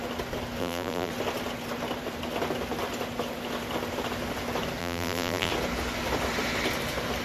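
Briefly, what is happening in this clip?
Rain pattering steadily, a dense crackle of many small drops.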